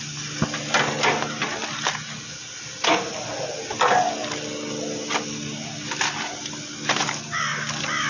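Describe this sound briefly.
Ham steak sizzling on a barbecue grill: a steady hiss broken by frequent sharp crackling pops.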